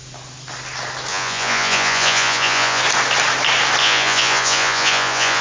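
Audience applauding. It starts a little under a second in and swells quickly to full applause, with single sharper claps standing out. A steady low electrical hum runs underneath.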